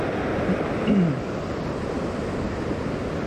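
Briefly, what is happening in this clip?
Surf breaking and washing up over a pebble beach, the noise swelling and easing with each wave, with wind buffeting the microphone.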